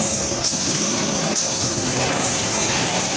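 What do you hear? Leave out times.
PS foam vacuum forming machine line running.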